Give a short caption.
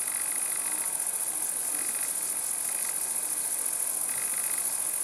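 Meadow insects, crickets and grasshoppers, stridulating in a steady, unbroken high-pitched chorus in tall summer grass. Shorter, lower phrases come and go over it.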